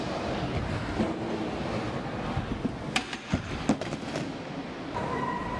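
Scooter wheels rolling on the skatepark floor, then a clatter of sharp hits about two and a half to three and a half seconds in as the rider bails on the handrail and the scooter crashes to the ground.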